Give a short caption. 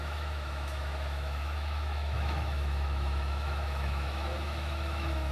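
Crawler excavator's diesel engine running steadily with a deep hum while it clears forest.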